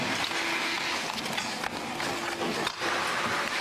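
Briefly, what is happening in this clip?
Rapid clattering and slapping of playing cards being handled and stacked by hand, over dense factory workroom noise with a steady hum that cuts in and out.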